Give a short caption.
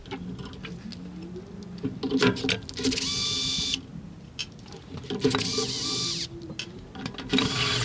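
Cordless driver running in several short bursts with a whining motor, backing out the fasteners that hold the old feed wheels on a shaper power feeder. Clicks and knocks of metal parts and tools being handled come between the runs.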